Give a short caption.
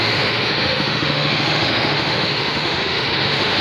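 An engine running steadily, a continuous drone with a constant low hum.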